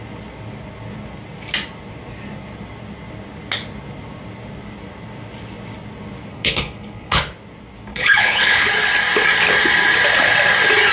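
A few sharp clicks and knocks from a toothpaste tube and toothbrush being handled at the bathroom sink. Then a bathroom tap runs for about three seconds near the end, wetting the toothbrush.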